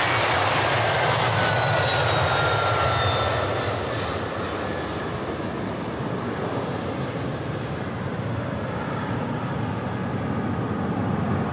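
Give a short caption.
Airbus A300B4 twin turbofan engines at takeoff thrust.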